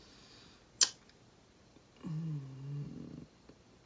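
A single sharp click about a second in, then a woman's short, low, closed-mouth "hmm" hum while she decides on the next eyeshadow colour.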